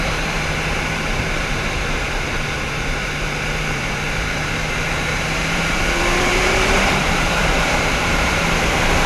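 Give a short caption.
Motorcycle engine running at a steady cruise under rushing wind noise.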